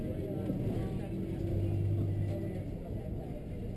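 City bus running along, heard from inside the cabin: a steady low engine and road rumble, with the engine drone coming up more clearly for about a second in the middle.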